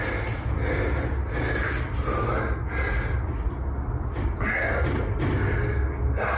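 A man breathing hard and fast, out of breath after a high-intensity exercise set, with two louder breaths near the end.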